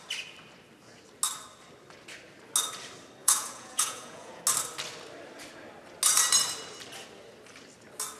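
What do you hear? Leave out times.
Épée fencing bout.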